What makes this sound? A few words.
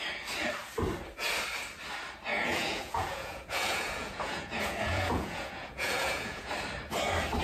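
breathing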